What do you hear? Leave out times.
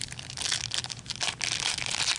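Wrapper of a hockey card pack being torn open and crinkled by hand.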